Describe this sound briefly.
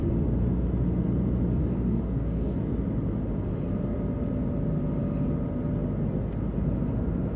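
Engine and road noise heard from inside a moving car's cabin.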